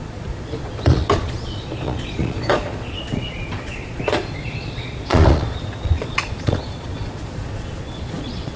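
A few scattered knocks and clunks, the loudest about five seconds in, with birds chirping faintly in the background.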